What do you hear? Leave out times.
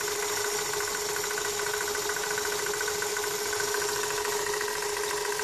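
A 1999 Toyota Corolla's 1ZZ-FE four-cylinder engine running steadily with a knocking from the accessory belt area. The owner traces the knock to the power steering pump pulley, which is tight, and wonders whether the pump bearings or the belt tensioner is to blame.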